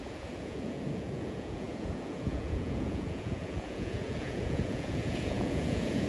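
Wind buffeting the microphone in uneven gusts over the steady wash of ocean surf.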